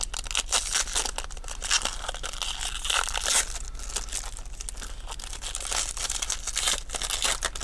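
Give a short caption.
Foil wrapper of a Panini Contenders football card pack being torn open and crinkled by hand.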